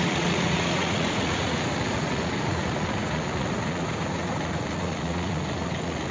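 Idling diesel engines of parked intercity coaches: a steady low hum under a broad, even rush of noise.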